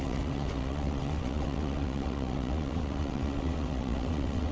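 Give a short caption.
Diesel engine of a Scania single-deck bus heard from inside the passenger cabin, working hard at steady revs with a loud low drone.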